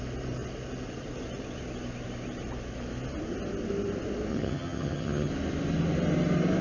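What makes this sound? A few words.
motorboat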